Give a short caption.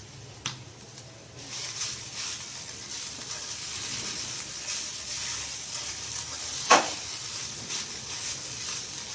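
A wooden spatula stirring sabudana khichdi in a surgical stainless steel pan.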